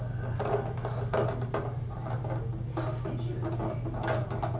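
Plastic handling at a stone bathroom counter: a mouthwash bottle and a plastic funnel picked up and set down, giving scattered clicks and light knocks over a steady low hum.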